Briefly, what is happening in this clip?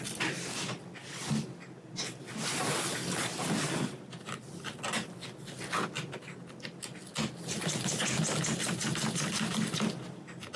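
Small Torx T6 screwdriver turning out a laptop's bottom-panel screws.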